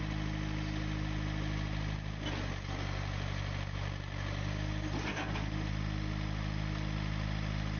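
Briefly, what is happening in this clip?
2005 John Deere 110 tractor loader backhoe's diesel engine running steadily as the front loader is raised and the bucket tilted.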